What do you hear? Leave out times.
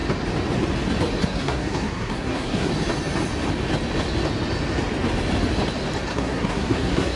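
Freight cars rolling past on steel wheels: a steady clattering rumble from the wheels on the rail.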